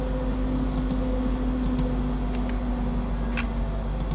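Computer mouse and keyboard clicks: three quick double clicks, about a second in, two seconds in and near the end, with a fainter single click between them, over a steady low electrical hum.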